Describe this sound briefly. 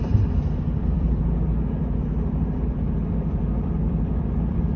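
Steady low drone of a 440-horsepower SITRAK truck tractor driving, engine and road noise heard inside the cab.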